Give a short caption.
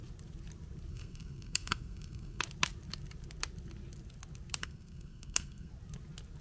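Wood fire crackling in an arched brick fireplace: sharp, irregular pops from the burning split logs over a low, steady rumble.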